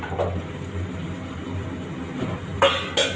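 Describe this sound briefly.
A metal spoon clinking against steel cookware.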